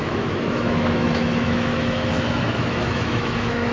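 Swimming-pool plant-room machinery running: a steady hum with a constant low tone over a noise of moving air and water.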